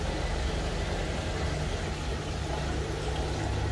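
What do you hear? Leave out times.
Aquarium water pump running with a steady low hum, under a constant wash of flowing water.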